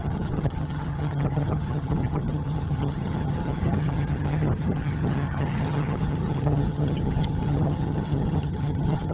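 Steady low rumble of wind buffeting the microphone of a camera carried along on a moving bicycle.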